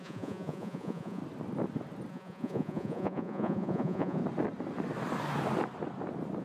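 Wind buffeting the microphone of a camera riding along on a moving bicycle, a rough, steady rumble. About five seconds in, a brighter rushing hiss swells and falls away over about a second as a motor vehicle passes on the road alongside.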